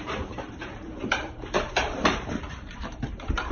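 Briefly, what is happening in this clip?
Two dogs, one a golden retriever, eagerly crowding around offered plates of food.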